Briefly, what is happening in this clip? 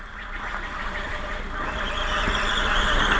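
Atomik MM450 RC motorcycle's motor whining and its tyres churning through loose dirt, growing louder.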